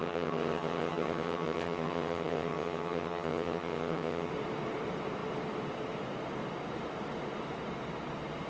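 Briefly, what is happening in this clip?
Class 43 HST diesel power cars pulling a train out of the platform. The engine drone.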